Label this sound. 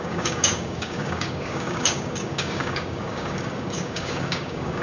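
grunting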